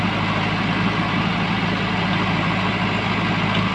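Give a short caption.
A JCB 3DX backhoe loader's diesel engine running steadily as the backhoe arm digs.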